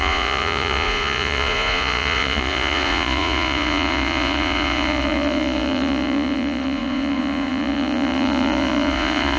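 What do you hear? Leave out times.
Racing motorcycle engine under load on track, its pitch climbing and falling as the bike accelerates and slows through corners.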